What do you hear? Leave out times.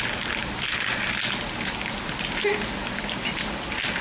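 Metal spoon scraping and clicking against the inside of a plastic cup of iced lemonade, fishing for a popping bubble: scattered light clicks and rustles.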